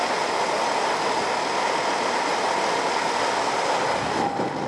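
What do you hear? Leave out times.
Wind rushing over a motorcycle-mounted camera, with the motorcycle's engine and tyre noise underneath as it rides along a wet road.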